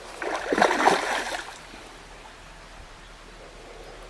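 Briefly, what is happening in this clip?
A hooked common carp splashing at the surface close to the bank while it is played on the rod.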